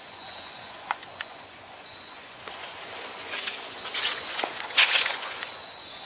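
Night-time tropical forest insect chorus: several steady high-pitched trills, with a higher tone that switches on and off every second or so. Footsteps shuffle and crunch in dry leaf litter, loudest about three and a half to four and a half seconds in.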